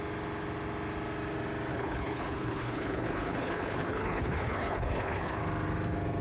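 Hotel room's wall-mounted air conditioner running with a steady, really loud hum and whir that slowly gets louder. A couple of low thumps come about midway.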